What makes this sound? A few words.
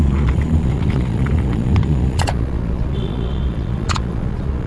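camera shutter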